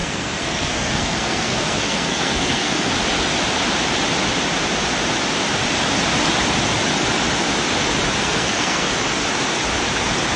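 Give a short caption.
Small surf breaking and washing over the shallows at the water's edge, a steady rush of water, with wind buffeting the action camera's microphone in an uneven low rumble.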